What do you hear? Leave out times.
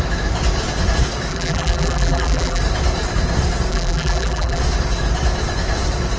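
GE ES40DC diesel locomotive's GEVO-12 V12 engine idling steadily: an even low rumble with a faint steady hum above it.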